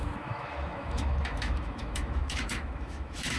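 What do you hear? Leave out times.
Thin zinc roofing sheet being trimmed with a hand cutting tool: sharp metallic clicks and crinkles.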